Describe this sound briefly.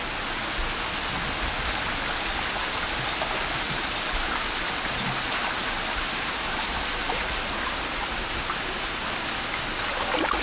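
Fast-flowing, muddy creek running steadily, a constant rush of water.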